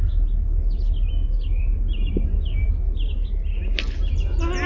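Birds chirping with wind rumbling on the microphone, and one sharp crack about four seconds in.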